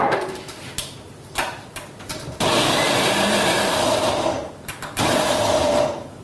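Arshia countertop blender chopping chickpeas, run in pulses: a burst of about two seconds, then two shorter bursts near the end. A few knocks come before the motor first starts.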